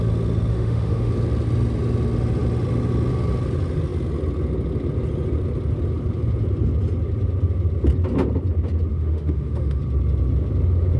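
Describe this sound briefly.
Vehicle engine and road noise heard from inside the cabin while driving.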